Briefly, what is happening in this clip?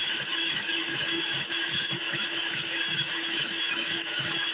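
Electric hand mixer running at a steady speed, with an even motor whine, its beaters whisking eggs and powdered sugar in a glass bowl as the sugar is creamed in.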